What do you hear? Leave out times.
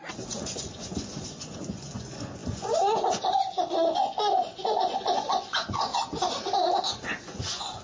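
A baby laughing in short repeated bursts, again and again, with brief pauses between fits.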